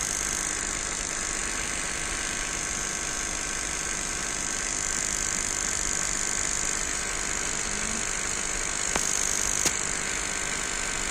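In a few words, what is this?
coil oscillator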